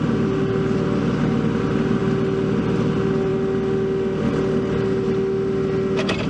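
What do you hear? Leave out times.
Mini excavator's diesel engine running under load with a steady whine while the bucket digs a trench.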